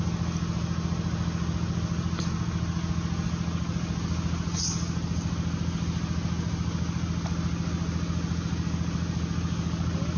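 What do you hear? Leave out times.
A steady low mechanical hum, like a running motor, continues without change.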